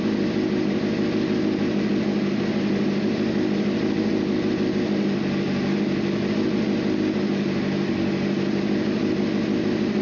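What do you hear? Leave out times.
Honda CBR600RR's inline-four engine idling steadily, with no revving, being run with fresh coolant in its newly installed radiator.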